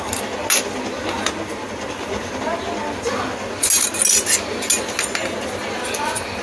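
Small metal toy kitchen utensils being handled and set down: a few light clinks and taps, with a quick cluster of them a little past the middle. Otherwise near silence.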